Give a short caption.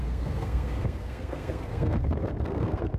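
Steady low road and engine rumble inside the cabin of a Toyota Innova cruising on a highway.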